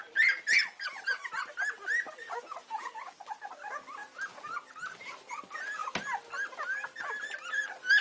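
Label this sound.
puppy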